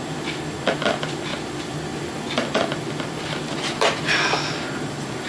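Plastic toy telephone being handled: a handful of sharp clicks and knocks as the handset is lifted and worked, the loudest about four seconds in, followed by a brief hiss. The toy's speaker stays silent: no connection.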